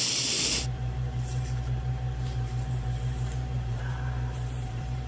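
An aerosol spray can releasing a loud hiss that cuts off suddenly about half a second in, followed by a steady low hum.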